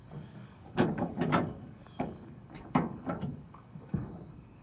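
Metal jack stands and a wooden board clunking and knocking as they are set in place under a raised pickup bed, in several short groups of knocks. The stands are going in to hold the lifted bed up safely.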